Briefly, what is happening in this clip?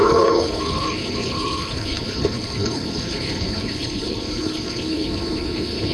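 Amtrak locomotive's multi-chime air horn.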